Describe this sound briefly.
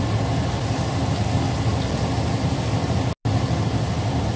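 Chicken wings and drumsticks deep-frying in a stainless steel pan of oil, sizzling and bubbling steadily, over a steady low hum.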